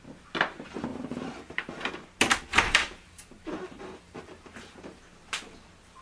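A door and closet being handled in a small room: a run of knocks and clatters, the loudest pair about two and a half seconds in and a last one near six seconds.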